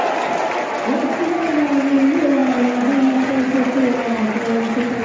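Spectators applauding and cheering a run in a pesäpallo match, breaking out suddenly. From about a second in, a held tone steps slowly down in pitch over the applause.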